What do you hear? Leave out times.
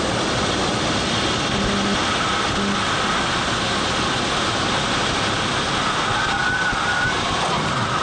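Steady engine and airflow noise inside the cabin of a small light airplane as it lands and rolls along the runway.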